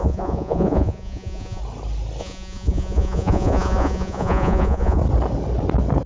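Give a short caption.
Vehicle road noise with a steady low drone, overlaid by irregular gusts of wind buffeting the microphone.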